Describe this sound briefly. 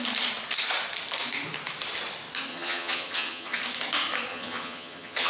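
Quick light clicks, taps and rustles of hand work with a paper sachet of baking powder and a spoon working it into a bowl of flour.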